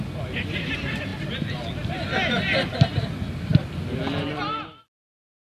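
Distant shouts and calls of footballers on the pitch, with two sharp knocks about three and three and a half seconds in; the sound fades out to silence about four and a half seconds in.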